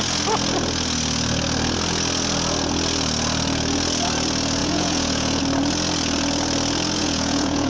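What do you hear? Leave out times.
Yamaha Grizzly 700 ATV's single-cylinder engine revving up and down over and over.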